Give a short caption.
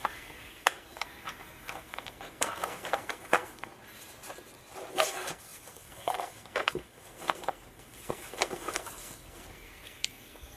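Faber-Castell Polychromos coloured pencils clicking and rattling against each other and their tin as they are picked through, with short rustles of handling in between.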